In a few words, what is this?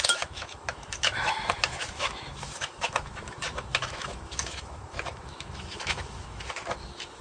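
screwdriver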